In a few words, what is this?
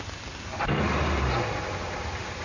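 door knock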